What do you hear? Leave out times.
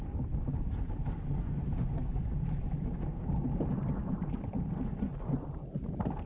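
Wind buffeting the microphone over the rush of water along the hull and wake of a Mills 41 racing yacht sailing fast, a steady loud rumble.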